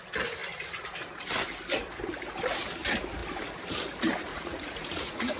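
Small irregular splashes and trickling water as hands grope and scoop for fish in a shallow, nearly bailed-out stream pool among stones, one splash louder about four and a half seconds in.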